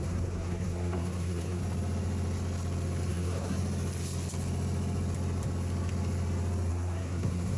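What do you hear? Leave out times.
Fishing boat's engine running steadily, a deep even drone with no change in speed.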